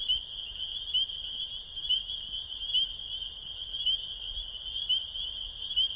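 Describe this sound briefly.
A chorus of spring peepers (Pseudacris crucifer) calling: a dense, steady mass of high peeps.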